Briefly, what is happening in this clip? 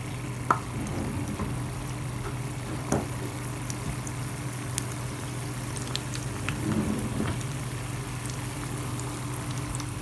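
Jalebi batter frying in hot oil in a cast-iron skillet.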